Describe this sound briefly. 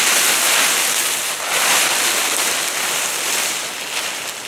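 Tipi fabric rustling and swishing as it is shaken out and spread over the ground.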